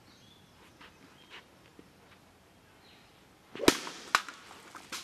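A quick swish and a sharp whack of a wooden stick striking something about three and a half seconds in, followed by two lighter knocks.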